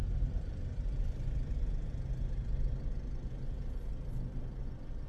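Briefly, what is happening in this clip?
Car driving on city streets, heard from inside the cabin.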